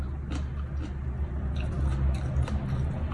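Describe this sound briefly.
A person chewing crisp raw vegetables and herbs.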